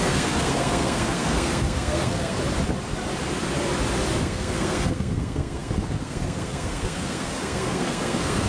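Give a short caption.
Kintetsu rapid express electric train running along the platform, a continuous rush of wheel and running noise mixed with wind buffeting the microphone and falling rain.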